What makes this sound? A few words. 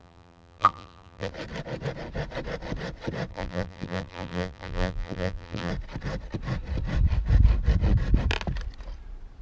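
saw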